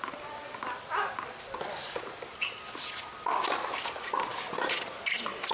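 Tennis rally on a hard court: sharp racket strikes and ball bounces, the two loudest close together a little past halfway, then more knocks at a rally's pace toward the end.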